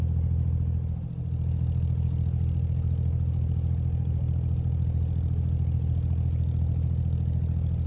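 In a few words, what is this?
boat engine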